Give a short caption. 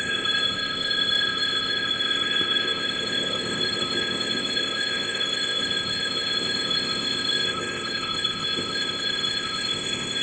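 Level-crossing warning bell ringing without a break, over the low rolling noise of a slow freight train's container wagons passing over the crossing.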